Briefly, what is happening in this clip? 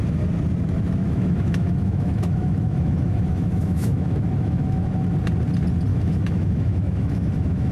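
Jet engines of a Boeing 787-8 heard from inside the cabin, spooling up for takeoff.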